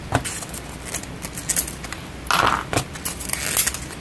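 Susugang craft sticks being snapped into small pieces by hand over paper: a few separate soft snaps and clicks, with a short crackle past the middle and the sharpest click near the end.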